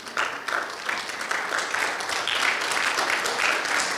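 Congregation applauding: many hands clapping steadily.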